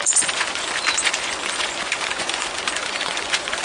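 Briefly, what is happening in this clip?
Steady rain falling, with many individual drops tapping close by in quick, irregular succession.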